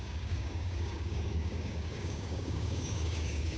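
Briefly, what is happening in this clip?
Loaded coal cars of a freight train rolling past close by: a steady heavy rumble of steel wheels on the rails.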